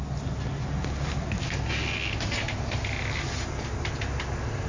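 Ford Triton V10 gas engine idling with a steady low rumble, with scattered light creaks and taps over it.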